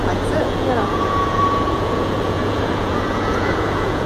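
Steady low hum of a running Schindler escalator, with faint voices in the background. From about a second in, a thin steady tone sounds for a couple of seconds.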